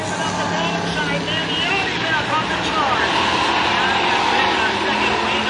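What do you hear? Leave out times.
A pack of street stock race cars running at racing speed.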